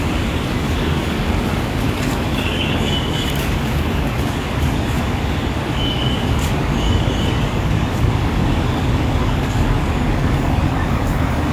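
Steady street traffic noise from passing road vehicles.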